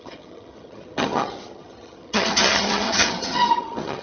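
An oven being loaded: a short scrape about a second in, then a longer metallic rattle and scrape as the paper and pan go onto the oven rack.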